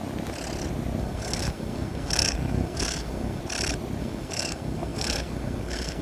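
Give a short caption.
Young kitten purring steadily while suckling on a blanket.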